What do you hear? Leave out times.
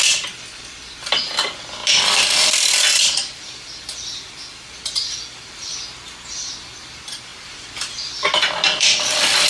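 Hand-cranked circular sock machine knitting, its latch needles clattering through the cam.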